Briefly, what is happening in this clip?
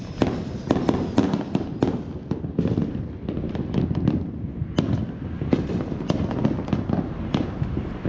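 Neighbourhood fireworks going off nonstop: a dense, overlapping barrage of bangs and crackles from firecrackers and aerial shells.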